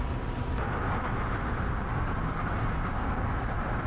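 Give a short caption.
Inside the cab of a motorhome on a Chevy P30 chassis with a 7.4 L 454 big-block V8, at freeway speed: a steady engine drone under road and wind noise.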